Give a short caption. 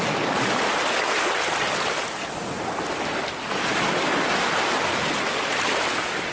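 Ocean surf.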